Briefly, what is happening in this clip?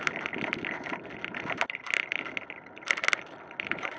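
Bicycle rolling along a dirt and gravel trail: tyres crunching over the surface, with constant small rattles and knocks from the bike as it rides over the bumps.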